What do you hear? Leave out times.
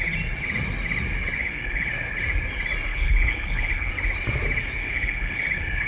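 Insects chirring steadily in a fast, pulsing trill, with a few faint bird chirps.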